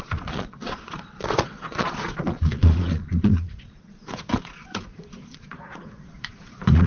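Scattered clicks, knocks and rustles of hands handling the plastic shelves and bottom drawer of an open refrigerator while an airbag unit is placed inside, with heavier low thumps about three seconds in and again near the end.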